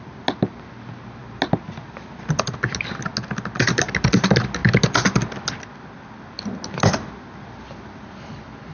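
Typing on a computer keyboard: a few single keystrokes, then a quick run of key presses from about two and a half to six seconds in, then a few more ending in one sharper keystroke about seven seconds in.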